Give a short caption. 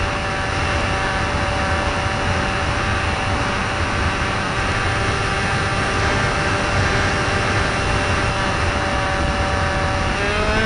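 Flying-wing model airplane's motor and propeller running steadily in flight, heard from the onboard keychain camera, with a lot of rushing air noise.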